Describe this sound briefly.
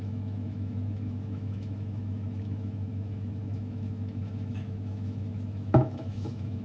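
A steady low machine hum.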